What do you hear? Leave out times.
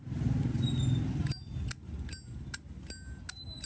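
Brass Zippo lighter's lid flicked open and snapped shut over and over.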